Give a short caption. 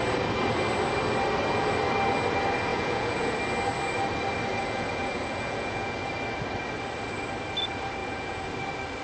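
A train running through the station at close range.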